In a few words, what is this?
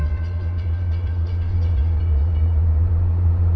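crossing bell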